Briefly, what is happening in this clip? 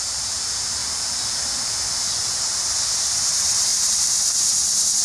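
Linne's cicada (Neotibicen linnei) calling: a high, buzzing drone.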